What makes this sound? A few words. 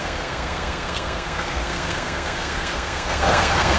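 SUV engine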